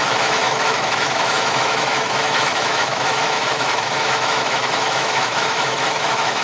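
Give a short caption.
Metal lathe running steadily as a parting tool cuts into a spinning nylon bar, with a steady motor hum.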